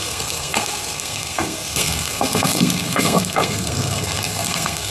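Chopped onions sizzling as they fry in a terracotta pot, stirred with a wooden spoon that scrapes and knocks against the clay several times over a steady frying hiss.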